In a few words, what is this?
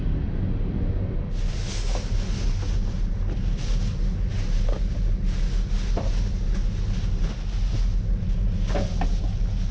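plastic bag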